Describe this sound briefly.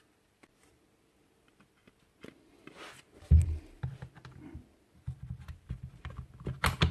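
Bosch GBH 4 DFE rotary hammer test-run after repair.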